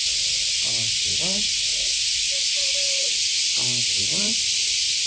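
A steady, loud high-pitched hiss runs throughout, with a pair of short pitched calls, one falling and one rising, repeating about every three seconds.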